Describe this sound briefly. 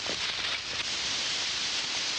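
Steady crackling, rustling noise of dry cornstalks and brush being pushed through.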